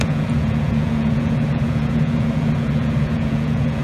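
A steady low machine hum, with one short click about a quarter second in.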